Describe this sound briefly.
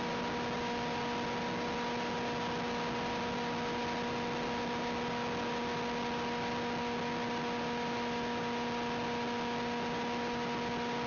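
Constant hiss with a steady hum of several evenly spaced tones that never changes pitch, as carried by the FPV plane's analog video-downlink audio.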